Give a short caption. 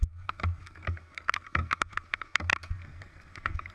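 Hailstones pelting a helmet-mounted camera: a dense, rapid clatter of hard impacts over gusty wind rumble.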